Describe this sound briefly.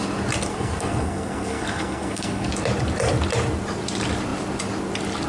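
Silicone spatula stirring a thick, creamy soup-and-rice mixture in a glass bowl: soft squishing and scraping with a few light taps against the glass.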